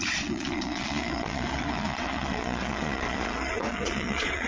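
Ambulance van's engine idling, a steady low rumble that gets louder near the end.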